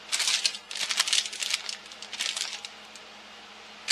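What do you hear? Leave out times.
Crinkling and rustling from something being handled, in two spells of irregular crackle.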